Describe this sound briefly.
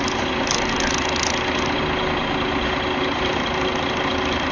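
City bus engine heard from inside the cabin, a droning hum whose pitch rises and falls as the bus pulls away and changes speed.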